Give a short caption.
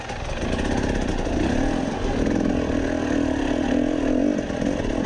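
Husqvarna TE250i two-stroke dirt bike engine.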